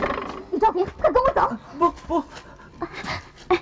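A loud, noisy crash dies away in the first half-second. It is followed by a string of short wordless vocal sounds from a person, brief grunts and gasps that rise and fall in pitch.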